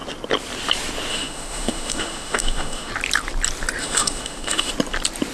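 Close-up eating sounds of someone chewing a mouthful of chewy rice cake and spicy noodles: scattered wet clicks and smacks of the mouth.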